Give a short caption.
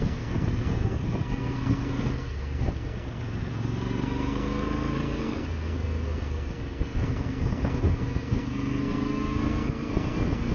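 Yamaha Ténéré 700's parallel-twin engine running under way, its pitch rising and falling several times as the rider accelerates, shifts and eases off. Wind rushes over the helmet microphone throughout.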